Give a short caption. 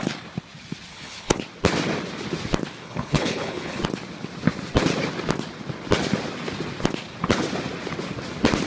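25-shot firework cake firing shot after shot.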